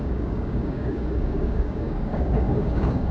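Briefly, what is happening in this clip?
Passenger train running on the rails.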